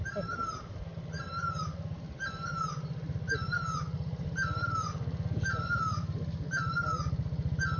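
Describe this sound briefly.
Small motor scooter engine running low and steady while riding a rough dirt track.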